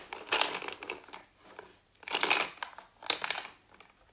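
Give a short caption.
Plastic shape-sorter ball being turned and handled, with plastic shapes rattling and clacking inside and against it, in irregular bursts.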